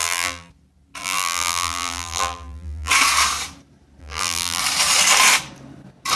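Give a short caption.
Steel hand trowel scraping across wet concrete and the rim of a steel block mold, screeding the top level.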